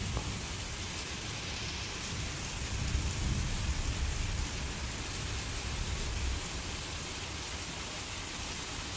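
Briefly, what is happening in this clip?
Heavy rain pouring steadily in a steady hiss.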